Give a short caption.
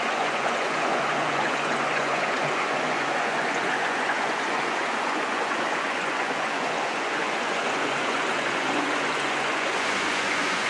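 A small rocky mountain brook running over stones, a steady rush of water that changes abruptly a few times.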